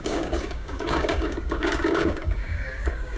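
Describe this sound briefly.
Rummaging through makeup: irregular clicks, clatters and rustles as small items are picked up and moved about while searching for a mascara.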